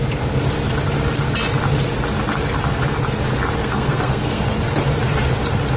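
Hot oil bubbling and sizzling steadily as maida-batter-coated roti cones deep-fry in a kadai, with a few faint ticks and scrapes as a slotted spoon turns them.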